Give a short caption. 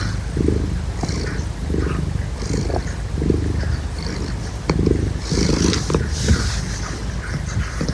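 Domestic tabby cat purring quietly and steadily while being petted.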